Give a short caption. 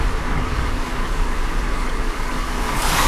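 Car driving in heavy rain, heard from inside the cabin: a steady engine and road rumble with tyres hissing on the wet road and rain on the windscreen.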